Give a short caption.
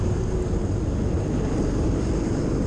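RNLI all-weather lifeboat under way at speed: a steady low drone of its engines with rushing wind and sea noise.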